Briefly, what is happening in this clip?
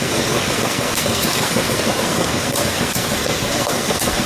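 Wilesco D24 toy steam engine running: a steady hiss with scattered irregular clicks and ticks.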